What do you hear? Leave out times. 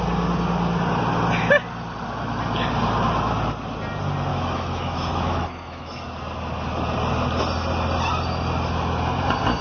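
Mercedes-Benz 1113 truck's six-cylinder diesel engine running at low speed, its note shifting up and down several times as the truck moves along.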